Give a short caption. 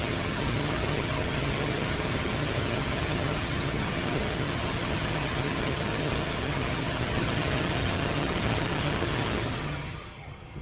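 A DN Solutions Puma TT2100 CNC lathe running a boring pass, its spindle turning the part while a 3/8-inch carbide boring bar cuts the inside diameter.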